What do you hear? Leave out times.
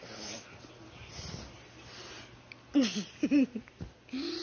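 A pet grumbling and breathing noisily close to the microphone.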